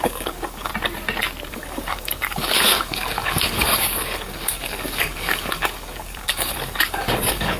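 Close-miked chewing with wet mouth clicks and lip smacks at irregular intervals, and a louder, longer chewing sound about two and a half seconds in.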